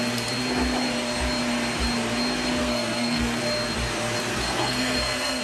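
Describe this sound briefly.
Bagless upright vacuum cleaner running as it is pushed over carpet: a steady motor whine over the rush of suction.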